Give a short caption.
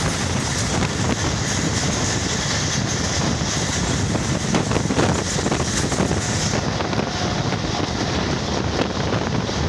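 Passenger train coaches running at speed, heard from a coach window: a steady rumble and clatter of wheels on rail, with a few sharper knocks over rail joints and wind rushing past the microphone.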